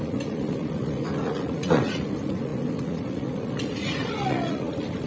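A metal ladle stirs and scrapes sliced onions frying in oil in an aluminium kadai, over a steady sizzle, with three sharp clinks of the ladle against the pan.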